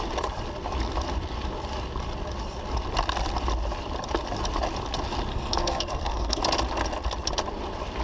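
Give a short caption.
Mountain bike riding over a rough dirt forest track, picked up by a camera mounted on the bike: a steady low rumble of wind buffeting the microphone, with a running rattle and frequent small knocks from the bike and tyres over the bumpy ground.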